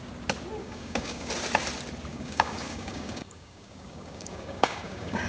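A handful of sharp, isolated clicks or knocks, irregularly spaced, over a low background hum that drops away abruptly about halfway through.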